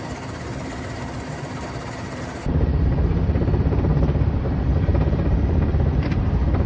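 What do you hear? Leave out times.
Helicopter engine and rotor noise heard from inside the cabin, a loud steady drone.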